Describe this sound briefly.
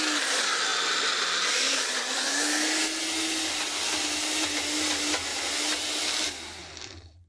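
Keyton personal blender's motor running, blending a thick fruit-and-nut smoothie slowly enough that the cup needs shaking.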